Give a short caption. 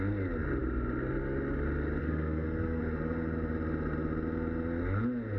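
Yamaha Blaster ATV's single-cylinder two-stroke engine running under way, its revs dropping and climbing several times over the first part.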